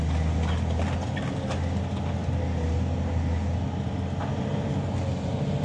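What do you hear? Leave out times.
A heavy demolition machine's engine running steadily.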